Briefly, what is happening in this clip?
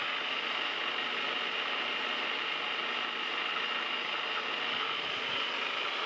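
Metal lathe running at slow speed on a thread-cutting pass along a long steel screw, a steady mechanical running noise of its drive with faint steady whining tones.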